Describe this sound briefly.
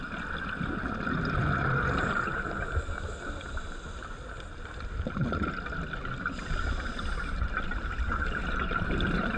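Underwater sound picked up by a diver's camera: a steady hiss and low rumble, with swells of scuba exhaust bubbles gurgling past now and then and two short hisses from a regulator.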